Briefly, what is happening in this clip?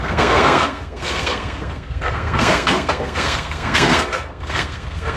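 Pieces of coconut meat for copra shoveled off a truck bed, clattering and rattling irregularly as they pour into a drying bin, over a steady low rumble.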